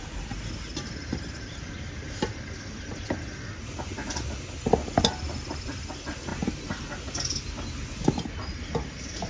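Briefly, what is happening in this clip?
Soft, scattered knocks of raw pumpkin pieces being set down in an aluminium pot and against each other.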